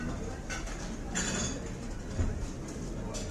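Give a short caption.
Cutlery and dishes clinking and scraping in a run of irregular knocks, some close together, some spread out.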